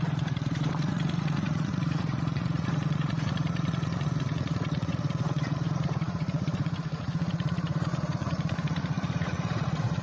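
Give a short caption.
Small motorcycle engine running steadily at low speed while towing a hand-steered hoe through field soil.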